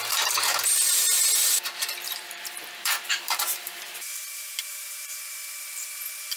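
Ultrasonic parts cleaner running with a harsh hiss and a low hum for about two seconds, then cutting off. A few clatters of parts and the lid being handled follow about three seconds in, then quiet room tone.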